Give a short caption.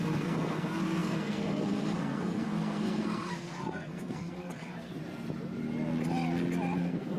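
Autocross racing car engines on a dirt track, revving hard and climbing in pitch through the gears several times.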